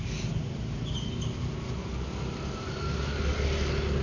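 Street traffic: a motor vehicle's engine running close by, its low hum getting louder about three seconds in.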